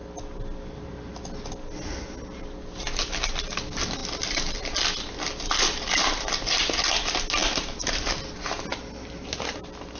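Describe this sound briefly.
A Panini Select basketball card pack wrapper being torn open and crinkled by hand.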